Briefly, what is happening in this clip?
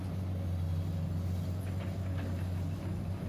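Diesel engines of high-reach demolition excavators running steadily under load, with scattered cracks and crunches as their hydraulic jaws break up reinforced concrete walls.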